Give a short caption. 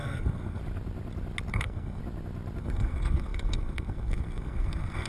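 Water sloshing against a kayak hull under a low rumble.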